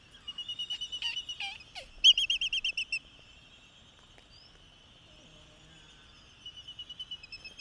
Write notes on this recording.
Laysan albatross dancing ... Sand Island ... Midway Atoll ... bird calls ... Laysan albatross ... canary ... open lavaliers on mini tripod ... voices ... traffic ... doors banging ...